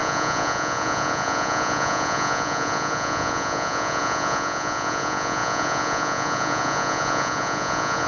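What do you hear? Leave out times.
Drill press running steadily as its bit bores a hole into a part clamped in the machine vise.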